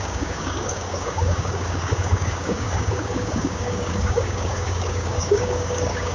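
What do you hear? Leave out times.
Creek water running faintly and steadily.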